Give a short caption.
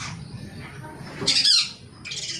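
Long-tailed shrike (cendet) singing: a rapid series of short, rasping calls and quick high notes.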